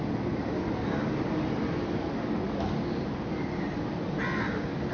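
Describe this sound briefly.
A crow cawing: three short caws.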